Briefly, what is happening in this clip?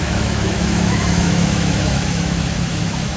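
Steady low rumble of road traffic.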